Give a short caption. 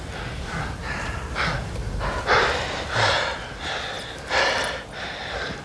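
Men breathing heavily.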